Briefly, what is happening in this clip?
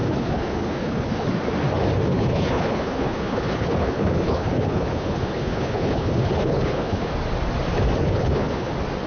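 Ocean surf, likely from a relaxation soundtrack.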